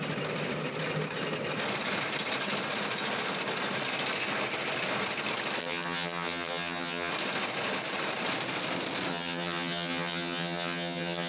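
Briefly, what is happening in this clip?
Old-style threshing machinery, driven through a horse gear, running: a steady, dense mechanical clatter and rattle.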